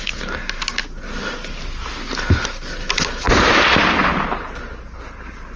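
A single rifle shot about three and a half seconds in, its report echoing and dying away over about a second, after a few sharp clicks and knocks.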